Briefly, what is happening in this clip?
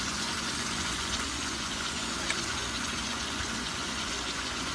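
Sweet potato slices sizzling steadily in hot oil in a frying pan, with a few light clicks of a fork and wooden spatula against the pan as the slices are turned.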